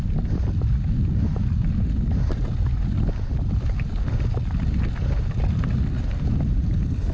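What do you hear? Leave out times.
Wind buffeting the bike-mounted camera's microphone as a mountain bike rolls along a gravel road, with a steady low rumble of tyres on the loose surface.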